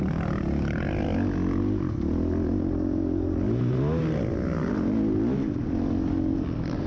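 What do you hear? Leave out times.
Dirt bike engine heard from on board while racing on a motocross track, revving up and dropping back again and again as the rider accelerates out of turns and shifts gears.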